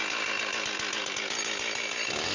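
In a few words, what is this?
chainsaw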